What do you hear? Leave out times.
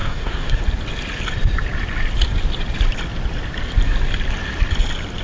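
Kayak paddle strokes through calm water: the blades dip and pull with a rhythmic swish and splash, alternating side to side, with drips between strokes.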